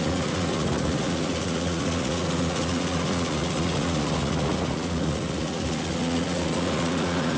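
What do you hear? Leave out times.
Yanmar 850 combine harvester's engine and machinery running steadily while it cuts rice, heard close up from the operator's seat.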